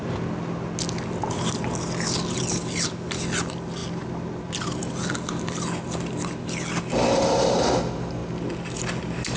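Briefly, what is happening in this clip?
Close-up crunching and chewing of powdery ice: many small crisp crackles as the soft frost is bitten and chewed.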